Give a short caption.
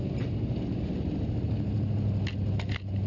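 A 4x4 truck's engine running as it crawls along a rough dirt trail, with a few sharp knocks from the truck over the bumps.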